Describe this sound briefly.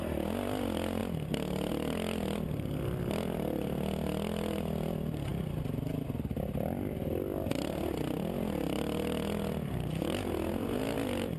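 Dirt bike engine running hard, its revs rising and falling constantly as it climbs a rough trail. Scattered knocks and rattles come from the bike going over rocks.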